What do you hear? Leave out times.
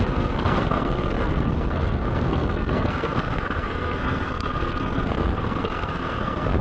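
Motorcycle cruising at road speed: the engine runs steadily under a heavy rush of wind and road noise, with a steady high whine.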